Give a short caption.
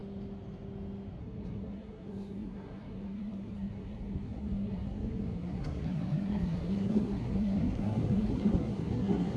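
ÖBB class 4020 electric multiple unit pulling away from the platform.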